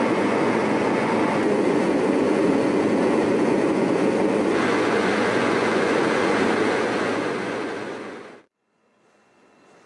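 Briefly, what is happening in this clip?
Steady, loud drone of an airliner's engines in flight, heard from inside the aircraft, with a low steady hum in two stretches and small sudden changes in the noise at several cuts.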